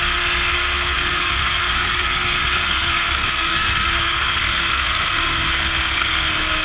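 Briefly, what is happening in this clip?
A 2005 Kawasaki ZX-10R's inline-four engine heard onboard over heavy wind rush at track speed.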